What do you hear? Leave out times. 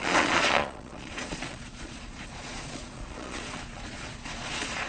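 Soap-soaked sponge squeezed and wrung by hand over a basin of sudsy water: wet squelching and crackling foam.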